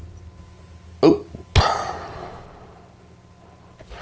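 Two short clicks about half a second apart: keys struck on a computer keyboard, entering a typed command. A faint rustle follows near the end.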